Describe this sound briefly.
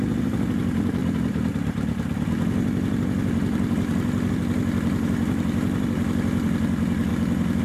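Suzuki GS550 motorcycle's air-cooled inline-four engine running steadily.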